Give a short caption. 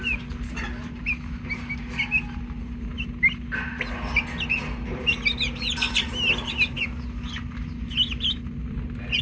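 A flock of young pullets making many short, high chirping calls and soft clucks while pecking at a papaya, with scattered sharp taps of beaks.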